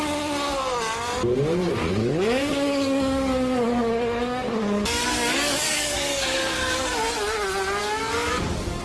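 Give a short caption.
Race car engines revving hard.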